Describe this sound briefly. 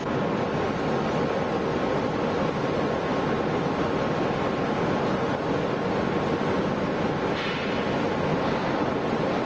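Steady industrial machinery noise from a heavy-equipment assembly line.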